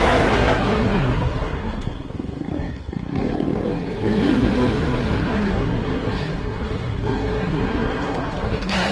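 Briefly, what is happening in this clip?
TM MX 250 Fi motocross bike's single-cylinder engine revving up and down as it is ridden hard around the track.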